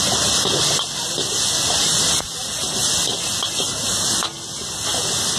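Stir-frying in a large iron wok: a steady hissing sizzle as a metal ladle tosses vegetables and Manchurian balls, with about six sharp clanks of the ladle striking the wok.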